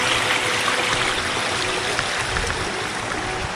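Spring water from the hillside running steadily down a stream channel, with a brief thump at the very start.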